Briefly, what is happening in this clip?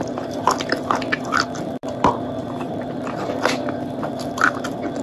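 Close-miked biting and chewing of a crumbly chalk block: sharp, crisp crunches at irregular intervals with softer chewing between them, over a steady background hum.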